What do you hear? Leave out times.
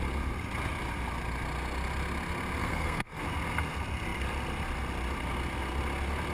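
Dirt-track racing kart engines running hard at race speed, recorded onboard with a strong low rumble and engine pitch rising and falling through the turns.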